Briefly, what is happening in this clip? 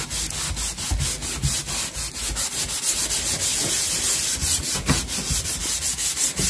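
Scouring pad scrubbing a wet aluminium boat floor in rapid, repeated rubbing strokes, lifting grime with aluminium cleaner.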